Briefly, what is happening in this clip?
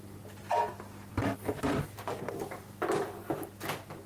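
The white plastic lid of a Fluval Flex aquarium being laid back on the tank and slid into place, with a string of short knocks and scrapes of hard plastic. A faint steady hum runs underneath.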